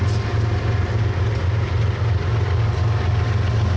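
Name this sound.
freight train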